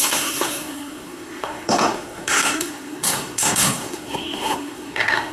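Kitchen utensils and containers knocked and clinked off to the side, about six sharp separate knocks, with a short hiss at the start and a steady low hum underneath.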